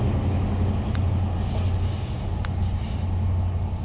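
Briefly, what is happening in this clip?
CrossCountry High Speed Train departing.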